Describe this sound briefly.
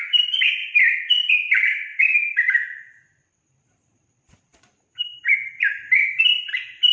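Yellow-vented bulbul (trucukan) singing: long runs of quick, rising and falling whistled notes.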